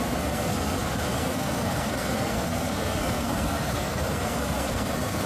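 Rushing water making a steady, unbroken noise.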